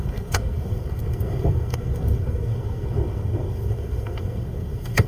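Steady low engine and road rumble heard from inside the cabin of a moving Rolls-Royce, with a few sharp clicks; the loudest click comes about four and a half seconds in.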